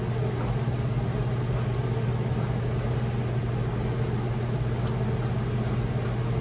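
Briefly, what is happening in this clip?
Steady low mechanical hum in a kitchen, with a few faint clicks and taps of utensils against glass canning jars as they are filled.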